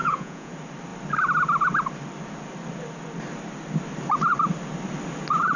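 Barn owl calling: four short, raspy, trilled calls, each under a second long, with pauses of a second or more between them.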